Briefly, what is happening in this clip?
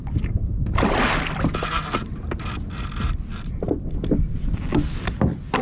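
Steady wind and water rumble on a fishing kayak while a hooked lingcod is fought alongside.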